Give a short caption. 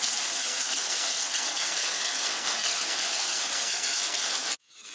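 Airless paint spray gun hissing steadily as paint is sprayed onto steel pipes.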